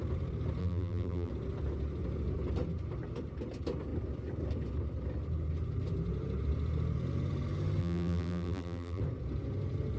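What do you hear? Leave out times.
Car engine running with tyre and road noise, heard from inside the cabin while driving.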